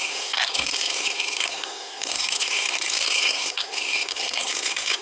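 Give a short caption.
Toothbrush scrubbing a saw blade wet with degreaser: an irregular scratchy rubbing of bristles over the metal and teeth, with a few short squeaks, as pine resin gumming is scrubbed off.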